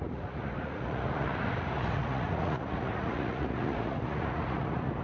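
Airbus A350 jet engines at low taxi thrust: a steady rushing jet noise, a little louder in the middle.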